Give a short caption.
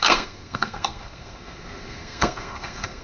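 Cardboard camera box being opened by hand: a scattering of short clicks and taps from the flap and tuck tab.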